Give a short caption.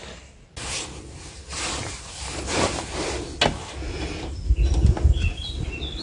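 Hands working a plastic cable tie and pliers at a car radiator: rustling and scraping with a few sharp clicks.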